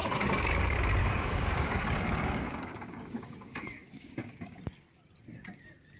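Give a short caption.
Massey Ferguson 240 tractor's three-cylinder diesel engine being started.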